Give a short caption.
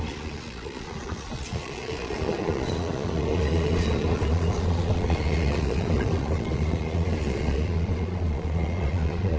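Empty intermodal well cars of a freight train rolling past close by.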